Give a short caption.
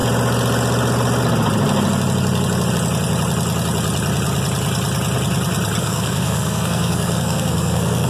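Cold-started 454 big-block Chevy V8 with a Holley carburetor and no choke, idling.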